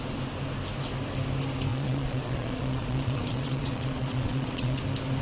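Quick, light clicking and rustling of a small pet conure moving and nibbling about on the bedding, over a steady low hum.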